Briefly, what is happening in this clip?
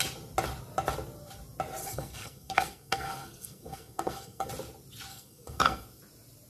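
A wooden spatula stirring and knocking against a nonstick kadai, in irregular clicks and scrapes, while whole spices (panch phoron, a dried red chilli and bay leaves) sizzle faintly in the hot oil.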